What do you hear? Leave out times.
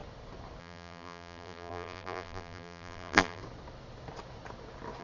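A sealed cardboard box of baseball cards being opened by hand: soft rustling of cardboard and packaging with scattered sharp clicks and taps.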